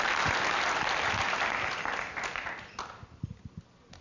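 Audience applauding, the clapping dying away about two and a half seconds in, followed by a few faint clicks.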